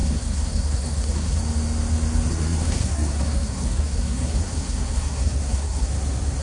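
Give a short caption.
Heavy wind rush on the microphone of a motorcycle at highway speed, over the BMW R 1250 GSA's boxer-twin engine.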